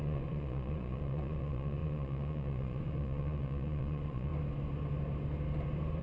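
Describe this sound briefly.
A Nissan Patrol 4x4's engine runs steadily at low speed as it drives on snow, with the rumble of its tyres in the snow underneath.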